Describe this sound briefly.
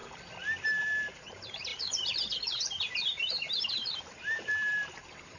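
Kecial kuning (yellow white-eye) lure recording.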